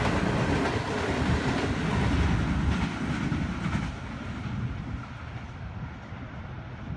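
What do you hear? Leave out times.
Diesel-hauled passenger train passing through the station at speed without stopping. The locomotive's engine drone comes first.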